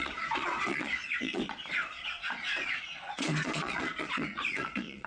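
A flock of 48-day-old Sasso chickens clucking and calling in many short, irregular notes, with scattered sharp taps. The calling is busiest and loudest about three seconds in.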